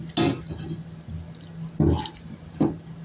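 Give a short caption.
Water splashing and dripping in short separate bursts, about six of them, loosely in pairs.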